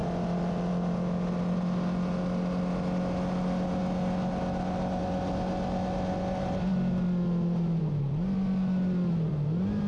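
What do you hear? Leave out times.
Porsche 914 race car's engine under hard acceleration, heard from inside the open cockpit.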